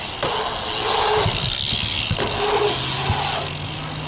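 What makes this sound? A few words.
bicycle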